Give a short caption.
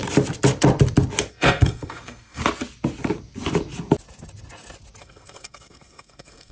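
Paper cash envelopes rustling and knocking as a stack of them is shuffled and pushed into a box.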